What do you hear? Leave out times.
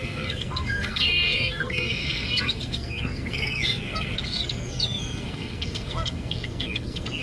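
Many birds chirping and singing, with a low steady hum beneath.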